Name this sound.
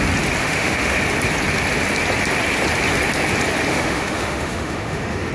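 rain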